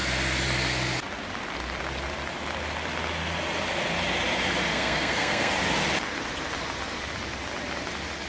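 City street traffic noise: cars running on a wet road with a steady low hum beneath. The sound changes abruptly about half a second in and again about five and a half seconds in.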